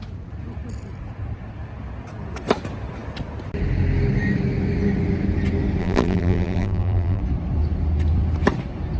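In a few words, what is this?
tennis racket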